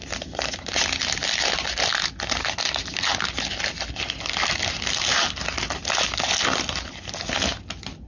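Foil wrapper of a trading-card pack crinkling and tearing as it is ripped open by hand and peeled off the cards, in irregular crackles that stop about seven and a half seconds in.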